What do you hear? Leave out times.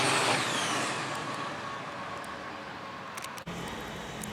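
Big-rig diesel semi trucks launching off a drag-strip start line at full throttle. The deep engine note climbs and drops back with each gear change, a high whistle rises and falls over it, and the sound fades as the trucks run away.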